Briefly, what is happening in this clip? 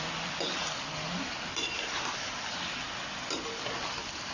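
Macaroni and shredded chicken sizzling in a pan as they are stirred and tossed with a metal slotted spoon.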